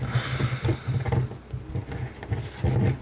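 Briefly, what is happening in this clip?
Plastic action figures handled and set upright on a tabletop: scattered light clicks and taps of plastic on plastic and on the table.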